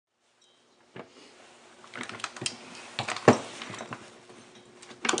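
Irregular clicks, knocks and light clatter of plastic and metal chainsaw parts being handled on a wooden workbench as the handle and housing of a Husqvarna saw are worked off its engine. They begin about half a second in, with the loudest knock in the middle.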